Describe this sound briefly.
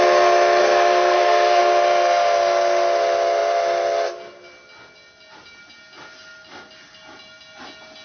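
Narrow-gauge steam train rolling into the station.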